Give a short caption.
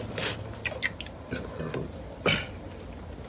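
Close-up eating sounds: steamed eel being chewed and sucked off the bone, with scattered sharp clicks and taps of chopsticks on bowls and a steel platter.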